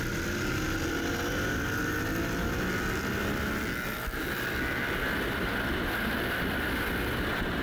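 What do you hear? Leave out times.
Motorcycle engine heard from onboard while lapping a circuit, its revs rising and falling again and again through gear changes and corners, over a steady rush of wind on the microphone.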